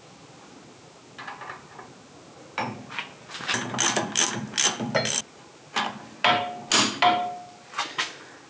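Ratchet wrench clicking in quick bursts while tightening the nut on a hydraulic cylinder's piston rod, followed by a few sharp metallic clinks about six and a half seconds in.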